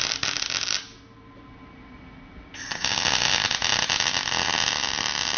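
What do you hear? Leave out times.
Wire-feed welder arc crackling as bolts are welded onto the ends of steel pipe, in three separate welding runs, the last one more broken and sputtery.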